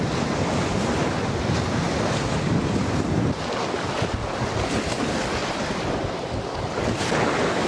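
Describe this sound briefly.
Storm waves breaking and washing against a concrete bank, with strong wind buffeting the microphone throughout.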